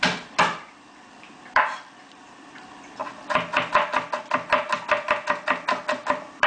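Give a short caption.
Kitchen utensils knocking: a few separate clinks.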